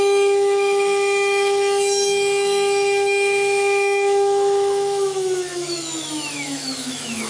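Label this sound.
CNC spindle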